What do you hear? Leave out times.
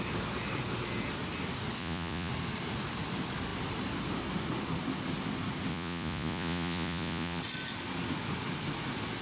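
Steady loud mechanical din of a working stone crusher plant and a JCB 530-70 telehandler's diesel engine as it loads crushed stone into a dump truck.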